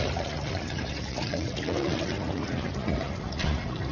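Tap water running into a stainless steel sink and splashing over hands as they rinse leftover charred skin off a peeled, fire-roasted eggplant. Two light knocks sound in the second half.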